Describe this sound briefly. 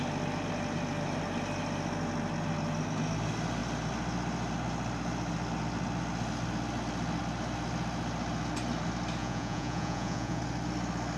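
Tractor engine running steadily under load while it drives a tractor-mounted post-hole digger auger boring into the soil.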